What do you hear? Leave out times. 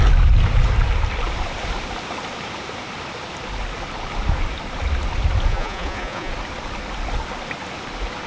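Small stream running steadily over rocks.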